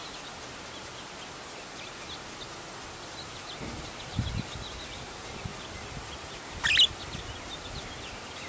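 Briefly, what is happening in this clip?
Soft, scattered chirps from a pair of budgerigars over a steady background hiss.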